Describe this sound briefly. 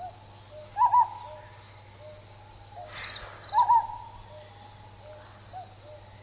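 Forest ambience of an owl hooting.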